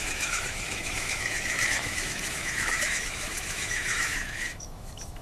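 Spinning reel being cranked to retrieve line, its gears whirring with a fine rapid ticking that rises and falls with each turn of the handle, about once a second, then stopping about four and a half seconds in.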